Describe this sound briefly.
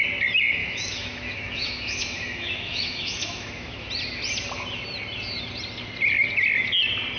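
Songbird singing.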